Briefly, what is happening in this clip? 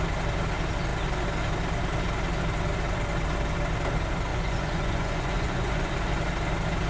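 Heavy diesel truck engine idling steadily, the Scania S500 tractor unit being uncoupled from its trailer.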